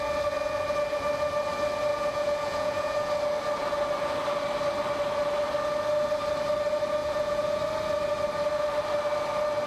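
Brushless motors and props of a small FPV racing quadcopter (1306 3200KV motors, Gemfan 4045 props) whining steadily in flight, with rushing air noise, picked up by the onboard camera. The pitch rises slightly about seven and a half seconds in.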